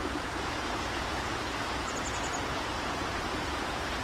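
Steady outdoor background hiss, with one short run of about six quick, very high bird chirps about two seconds in.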